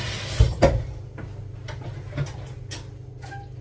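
Tap water running briefly as hands are washed, cut off about a second in with a knock, followed by a few faint clicks and taps.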